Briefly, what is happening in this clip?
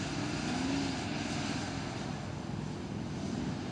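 Mercedes-Benz G-Class SUV engine revving up and down over and over as the vehicle slides through drifts, with a hiss of tyres on a wet surface.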